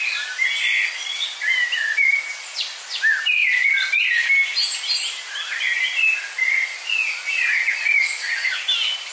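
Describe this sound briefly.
Small birds chirping and calling.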